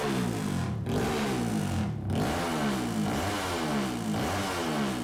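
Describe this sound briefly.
Motorcycle engine revved over and over in quick blips.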